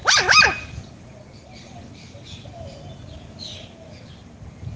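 Chihuahua puppy giving two quick, high-pitched barks in a row, barking at a gar's head on the ground.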